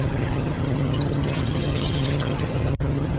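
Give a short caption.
Chicken broth poured from a measuring cup into a saucepan of onion-and-flour roux.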